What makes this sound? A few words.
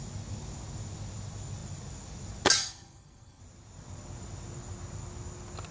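air rifle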